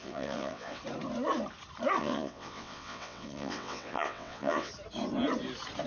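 Puppies barking during rough play, a few short sharp barks in the middle of the stretch, over people's voices and laughter.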